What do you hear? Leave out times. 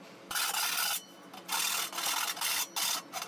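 A power tool working on metal in several runs: a short run.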